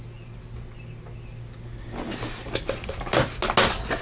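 Hands handling a cardboard shipping box: rustling cardboard from about halfway, then two sharp knocks near the end, the loudest sounds, over a faint steady low hum.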